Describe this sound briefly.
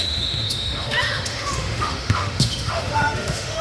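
A basketball bouncing on a hardwood court during a game, amid scattered shouting voices of players and spectators in a large gym hall.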